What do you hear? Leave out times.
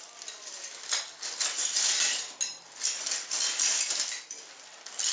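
Shards of broken picture-frame glass clinking and scraping against each other, mixed with plastic sheeting crinkling, as the frame is taken apart.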